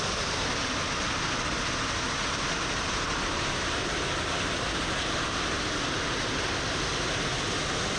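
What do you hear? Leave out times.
Water rushing steadily along a water-slide channel as a tube rider floats through it: one continuous, even rush with no breaks.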